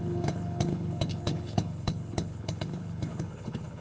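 Motorcycle engine idling steadily, with a run of sharp clicks about three to four a second over it.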